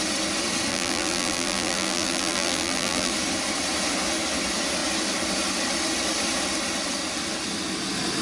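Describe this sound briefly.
A steady, loud rushing noise from a narrow-gauge steam train.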